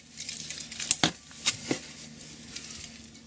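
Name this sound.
aerosol spray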